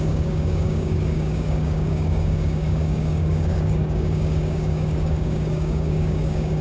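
Steady low hum with a constant tone over faint hiss, unchanging throughout.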